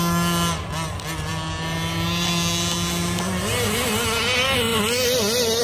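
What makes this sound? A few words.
RC truck engine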